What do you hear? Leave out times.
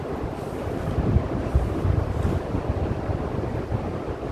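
Steady low rumbling noise, like air moving over the microphone, with a few faint clicks.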